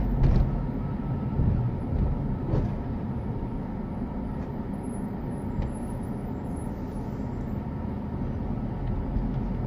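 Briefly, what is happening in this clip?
Car driving, heard from inside the cabin: steady engine and tyre rumble.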